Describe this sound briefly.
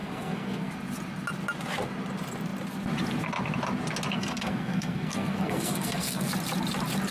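An electric lunch box being filled and packed: sharp clicks and knocks of stainless steel containers and a plastic lid being set into place.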